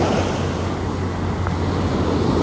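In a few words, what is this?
ocean waves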